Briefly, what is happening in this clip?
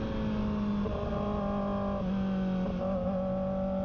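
Kawasaki ZX-4RR's 399 cc inline-four engine under way, its note climbing steadily as it pulls through each gear and dropping abruptly at each of several gear changes. A rushing noise from riding runs underneath.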